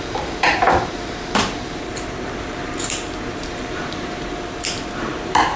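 Paper masking tape pulled off its roll and snipped with scissors: a few short rasps and crisp clicks with light knocks on a wooden table, the loudest pair near the end.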